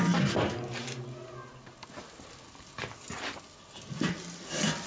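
Enamelled steel lid of a Weber kettle grill clattering down onto the bowl, ringing briefly, then burgers sizzling faintly under the closed lid, with sharp knocks of the lid handle near the end.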